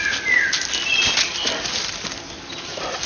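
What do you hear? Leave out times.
Songbirds singing in short, quick phrases, over the rustle and crackle of dry leaf litter and moss clumps being handled.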